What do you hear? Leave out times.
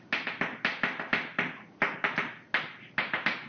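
Chalk writing on a blackboard.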